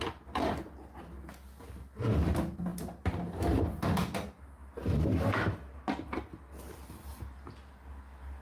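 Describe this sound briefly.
Irregular knocks, bumps and rustling from an Indesit condenser tumble dryer being handled.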